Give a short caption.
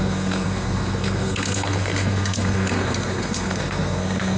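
Pedal go-kart's steel frame and chain clicking and rattling as it is pedalled over grass, in scattered bursts, over a steady low hum.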